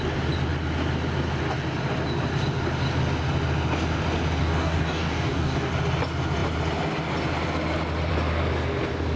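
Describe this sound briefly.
CFR class 82 (LDH 125) diesel-hydraulic locomotive running under power as it hauls passenger coaches past, a steady low engine drone growing louder as it nears.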